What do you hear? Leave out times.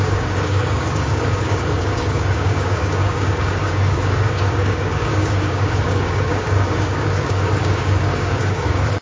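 Water running steadily, as from a tap, with a low hum beneath it; it starts and cuts off suddenly.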